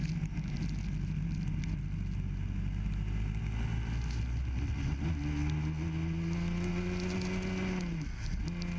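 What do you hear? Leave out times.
Onboard sound of a Biland SA250 kart's four-stroke engine racing on a wet track. The engine pitch climbs steadily under acceleration and drops suddenly when the throttle comes off, several times.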